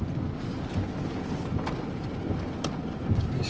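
Thunderstorm sounds: a steady low rumble with rain, and a few sharp ticks.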